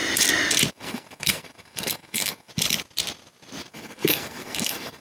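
Pennies clicking against one another as they are picked from a pile and sorted by hand, a string of light, irregular clicks about two or three a second.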